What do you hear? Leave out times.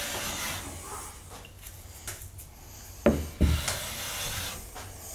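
Clifton No. 4½ smoothing plane shaving an oak tabletop by hand: long hissing strokes of the iron through the wood.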